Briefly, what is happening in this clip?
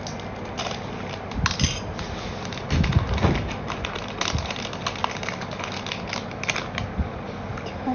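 A plastic snack wrapper being snipped with scissors and crinkled as it is worked open by hand.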